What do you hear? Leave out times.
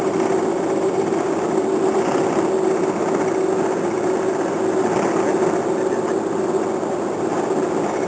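Cabin noise of a moving bus: steady engine drone and road rumble.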